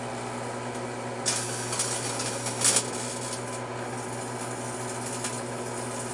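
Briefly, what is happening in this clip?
Rival microwave oven running with a steady hum.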